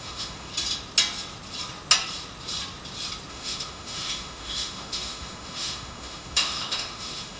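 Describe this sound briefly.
Metal tongs scraping and clinking against the air fryer's non-stick basket while tossing French fries.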